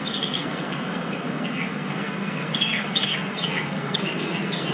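Small birds chirping: quick runs of short, falling chirps, over a steady low hum that grows slightly louder near the end.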